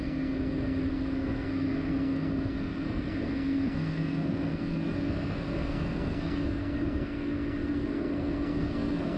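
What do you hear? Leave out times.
KTM 790 Adventure R's parallel-twin engine running steadily under way.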